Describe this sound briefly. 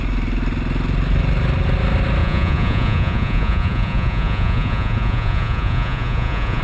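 An engine running under a steady rushing noise.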